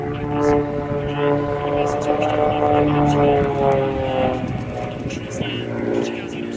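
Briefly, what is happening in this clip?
Aerobatic monoplane's piston engine and propeller droning in flight.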